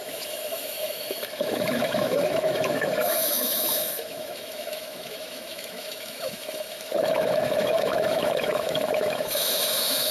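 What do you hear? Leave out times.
Scuba regulator breathing underwater.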